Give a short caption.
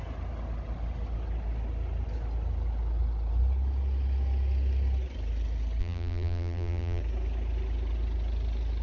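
Road traffic.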